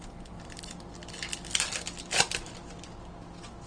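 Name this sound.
foil wrapper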